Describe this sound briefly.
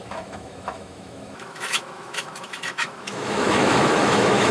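A few sharp metallic knocks.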